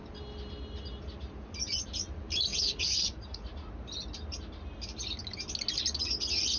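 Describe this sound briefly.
A mixed flock of caged Fischer's and masked lovebirds chirping.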